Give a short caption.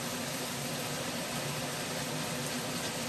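A utensil stirring food in a metal karahi on a gas stove.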